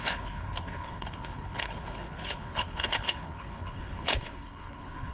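Plastic clicks and rattles of a Nerf foam-dart blaster being handled and reloaded. The clicks are scattered and sharp, with a quick run of several around the middle and the loudest about three-quarters of the way in, over a low steady rumble.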